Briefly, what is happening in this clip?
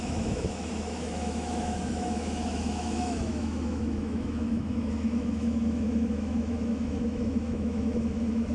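Steady electrical hum and drone from a tower crane's control cabinet and running drive.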